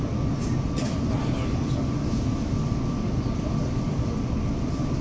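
Steady low rumble inside a Tobu Railway commuter train car, with a faint steady high tone over it.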